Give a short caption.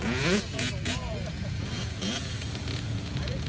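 Small youth dirt bike engine running steadily as it is ridden around, with people talking in the background.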